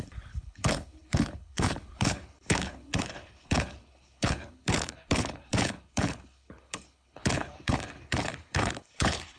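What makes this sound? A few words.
chopping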